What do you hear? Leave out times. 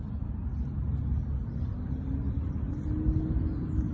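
Motor vehicle engine rumbling low and steadily.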